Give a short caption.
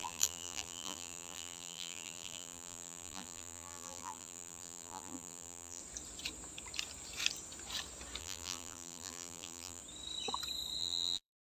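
Tropical forest ambience: birds chirping and calling over a steady high-pitched insect drone.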